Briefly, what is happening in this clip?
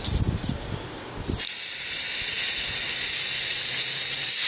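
Small smoke-bomb fireworks burning.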